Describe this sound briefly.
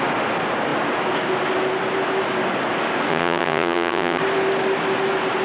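Steady outdoor wash of wind and distant surf on a camcorder microphone.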